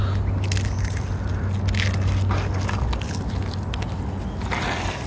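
Dry crackers being crushed and crumbled between the fingers: irregular crackling and crunching with scattered small clicks, and a longer crunch about four and a half seconds in, over a low steady hum.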